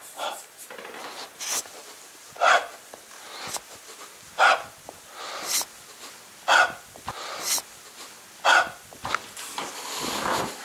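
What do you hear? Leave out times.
A man breathing hard in a steady rhythm.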